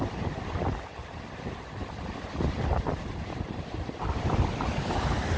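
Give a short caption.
Sea waves breaking and washing in as white foam, with strong wind buffeting the microphone and overpowering the surf.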